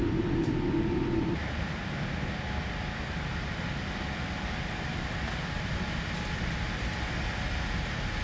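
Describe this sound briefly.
Jet airliner cabin noise: the engines and rumble of the aircraft on the runway, heard from inside the cabin.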